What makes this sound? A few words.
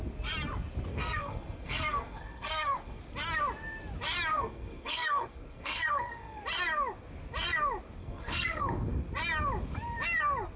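kitten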